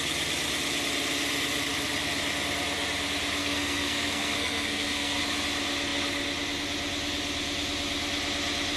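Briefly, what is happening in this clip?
Freshly rebuilt, cammed 5.7-litre Hemi V8 of a Dodge Charger R/T idling steadily just after its first start, at a fast idle of about 1,000 rpm.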